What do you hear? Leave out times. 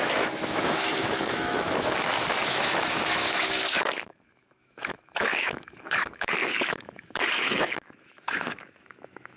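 A motorboat under way.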